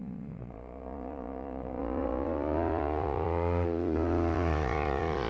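Kawasaki Ninja 250R parallel-twin engine through a Leo Vince GP Corsa slip-on exhaust, the bike approaching under hard acceleration. The engine note rises steadily, drops briefly about three and a half seconds in at an upshift, then climbs again, growing louder.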